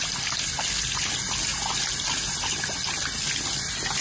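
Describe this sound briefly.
Handheld salon shower head spraying water onto wet hair and into a shampoo basin as the hair is rinsed by hand.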